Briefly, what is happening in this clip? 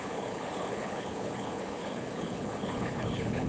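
Freight train of hopper cars rolling past at a grade crossing: a steady rumble and clatter of wheels on rail.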